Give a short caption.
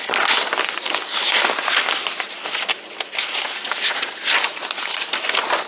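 Paper rustling and crinkling as the pages of a paper assembly instruction booklet are handled and turned.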